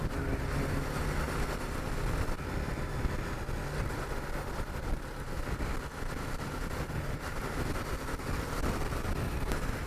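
BMW adventure motorcycle's engine running at a steady speed while riding, with road and wind noise.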